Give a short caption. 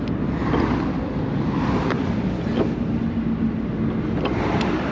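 Several sharp metallic clinks and clanks of steel towing gear being handled.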